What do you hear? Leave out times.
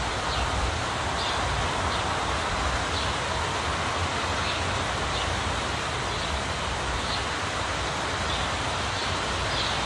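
Outdoor ambience: birds chirping in short, frequent calls over a steady background hiss.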